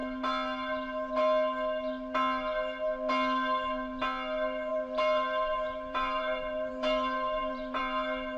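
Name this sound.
church bell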